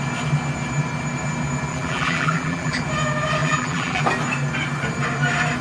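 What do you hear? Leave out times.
Steady roar and hum of a glass furnace's burner and blower.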